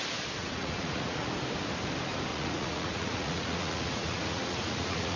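Steady rush of strong wind through the forest trees.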